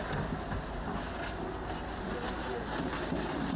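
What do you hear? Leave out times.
Kitchen work clatter.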